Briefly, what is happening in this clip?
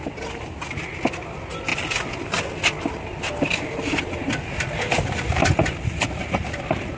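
Scattered metal clinks and short rattles from a steel spit frame and binding wire as a whole suckling pig is fastened onto the spit.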